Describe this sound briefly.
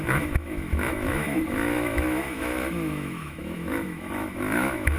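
Dirt bike engine revving up and down again and again as it is ridden, with a few sharp knocks from the bike hitting bumps.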